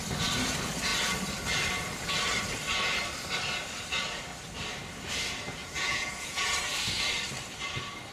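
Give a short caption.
LBSCR Stroudley Terrier 0-6-0 tank locomotive working under steam.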